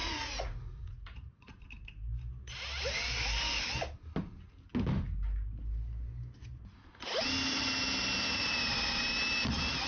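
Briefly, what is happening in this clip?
Cordless drill running in separate runs while drilling through a wooden block.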